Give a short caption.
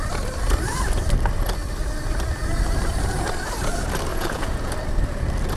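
Razor electric bike riding over a trail.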